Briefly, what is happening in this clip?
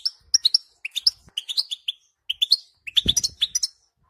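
European goldfinches twittering and singing in quick, tinkling chirps.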